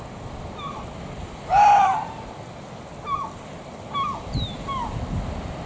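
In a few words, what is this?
arctic fox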